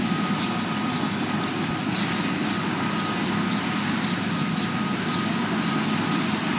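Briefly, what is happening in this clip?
CH-47 Chinook helicopter running on the ground.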